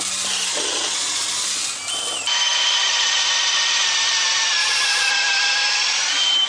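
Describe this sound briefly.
Power drill with a long bit boring out a hole in a wooden hull, enlarging it for a steering-cable tube.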